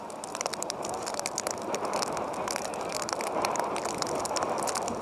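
Open-air ambience of a soccer match: a steady rushing haze with many scattered sharp clicks and crackles.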